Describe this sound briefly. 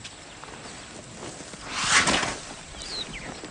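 Birds give scattered short, falling chirps.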